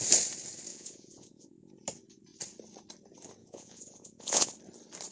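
Dry palm fronds and leaf litter crunching and rustling under a person's footsteps, in irregular crackles, the loudest about three-quarters of the way through.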